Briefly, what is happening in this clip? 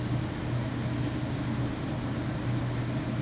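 Steady low rumble and road or track noise of a moving vehicle, heard from inside.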